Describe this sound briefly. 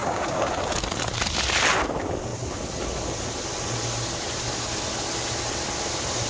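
Outboard-powered fishing boat running at speed: a steady engine drone under heavy wind buffeting on the microphone, the gusts swelling and fading several times.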